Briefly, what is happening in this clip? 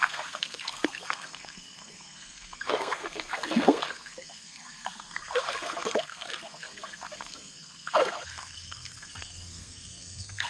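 Water splashing and swishing in irregular bursts as someone wades through weedy, waist-deep water.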